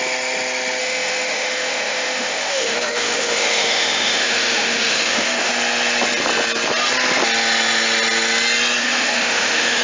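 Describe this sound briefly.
Swing-blade portable sawmill running: the small engine drives the circular blade through a log, with a steady engine note and the hiss of the cut.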